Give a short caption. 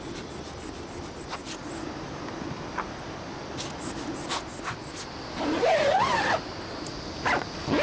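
Light clicks of 8×10 sheet-film holders being handled.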